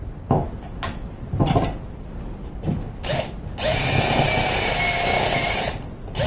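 Cordless drill with a step bit boring a hole in a thin plastic battery-case lid. It gives a few short trigger blips, then runs steadily for about two seconds with a constant whine, then one last short burst.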